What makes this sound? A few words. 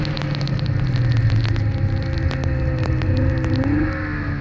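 snowmobile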